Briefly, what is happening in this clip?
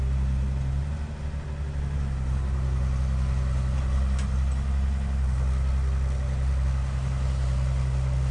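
Tracked excavator's diesel engine running steadily, its note shifting a couple of times as the arm and bucket work.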